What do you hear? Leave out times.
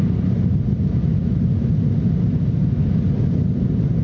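Wind buffeting the microphone.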